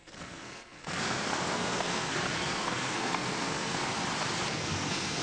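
Road traffic of cars and motorcycles going by: a steady, rushing noise that jumps suddenly louder about half a second in.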